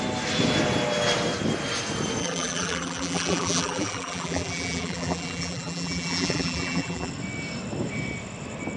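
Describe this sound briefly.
Bombardier Challenger 604 business jet on its takeoff roll, its two rear-mounted GE CF34 turbofans at takeoff power.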